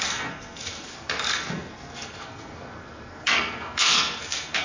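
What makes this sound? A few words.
metal parts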